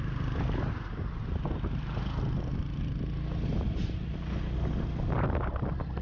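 Steady low rumble of a moving vehicle with wind buffeting the microphone.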